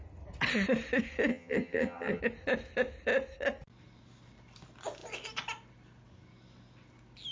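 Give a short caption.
A dog howling with two children howling along with it, in several long overlapping howls that fall in pitch.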